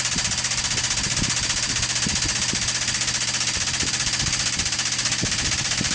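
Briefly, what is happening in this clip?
Air-over-hydraulic 12-ton bottle jack's pneumatic pump running, a rapid rattle with loud air-exhaust hiss, as it drives the ram to bend steel tubing.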